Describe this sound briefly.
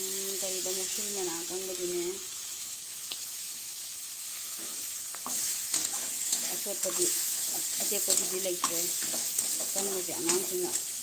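Snails stir-frying in a hot steel wok, sizzling steadily while a metal spatula scrapes and clinks against the pan in repeated strokes. A low voice-like sound is heard on and off in the background.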